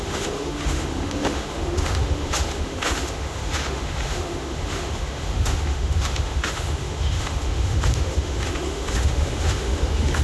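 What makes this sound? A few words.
footsteps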